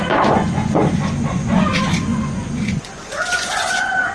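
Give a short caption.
A rooster crows.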